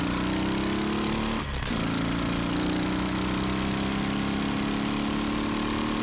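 Laverda 750 parallel-twin motorcycle engine heard from onboard under acceleration, its pitch rising steadily. There is a brief drop for a gear change about one and a half seconds in and another near the end, with wind noise throughout.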